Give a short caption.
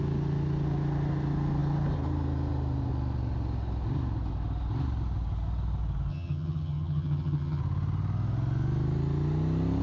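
Moped engine running under way, its pitch rising and falling several times as the revs change.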